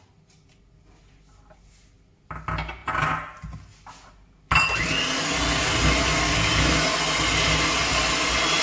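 Kenwood electric hand mixer switched on about four and a half seconds in and running steadily, its beaters whirring through creamed butter and brown sugar in a plastic bowl. Just before it starts, a couple of seconds of knocks and scraping as the bowl and mixer are handled.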